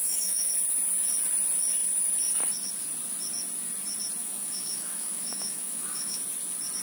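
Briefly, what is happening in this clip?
Insects calling.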